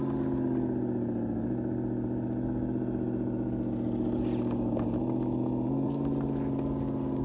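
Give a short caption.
Huangbo 1/10-scale RC crawler's electric motor and gearbox whining as it drives over rough ground, the pitch rising and falling with the throttle.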